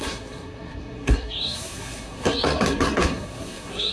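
Knocking on a front door: a single knock about a second in, then a quick run of about six knocks.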